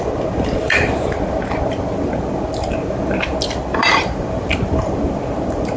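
Metal spoon scooping seaweed and tofu soup from a ceramic bowl: quiet wet squishing with two sharp clicks of the spoon against the bowl, about half a second in and again about three and a half seconds in.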